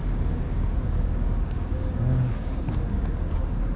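Steady city street noise with a low traffic rumble.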